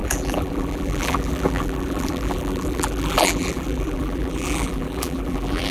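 A baby feeding from a bottle: soft sucking and swallowing noises with a few short clicks from the mouth on the teat. The loudest click comes a little after three seconds in.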